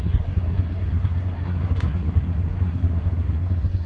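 Low, steady rumble of an idling vehicle engine, with one sharp click about halfway through.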